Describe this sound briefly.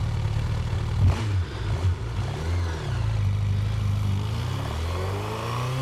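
Honda CB1000R's inline-four engine heard from the bike as it pulls away.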